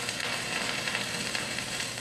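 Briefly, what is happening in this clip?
Stick (arc) welding on a steel post-to-beam joint.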